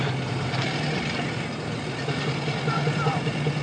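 Motorboat engine idling with a steady low hum while the boat sits frozen into its slip, its propeller stirring the water under the ice.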